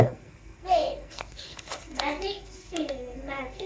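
A child's voice talking, with a single sharp knock just after the start.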